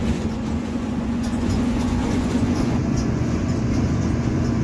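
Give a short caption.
MSRTC bus diesel engine running steadily as the bus travels, heard from inside the cabin.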